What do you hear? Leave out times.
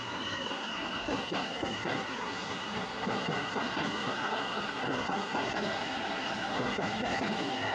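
New York City subway train running past on the far track, its wheels clacking in quick groups over the rail joints above a steady whine of wheels and motors.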